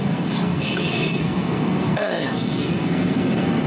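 Street traffic: a steady drone of motorcycle and car engines passing on a busy road, with a short high-pitched tone about a second in.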